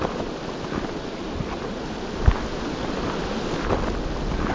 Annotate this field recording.
Refuge de Peclet-Polset 2474 m, French Alps. Walking in the snow. Marche dnas la neige. Tech Note : Sony PCM-D50 internal microphones, wide position.